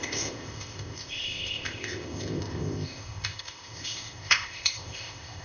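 Light clinks and taps of kitchen utensils against an aluminium pressure cooker as salt is added, a few scattered knocks with one short ringing clink, over a low steady hum.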